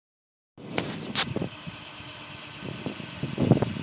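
Bucket truck's engine running steadily, heard from up in the bucket, starting abruptly under a second in. Sharp clicks and knocks come over it, the loudest a short burst about one and a half seconds in and a cluster near the end.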